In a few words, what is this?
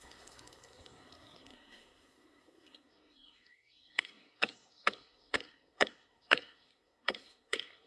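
hatchet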